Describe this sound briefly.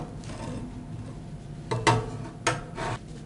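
Metal spatula scraping and tapping on a stainless steel rolled-ice-cream cold pan while spreading and smoothing frozen ice cream base.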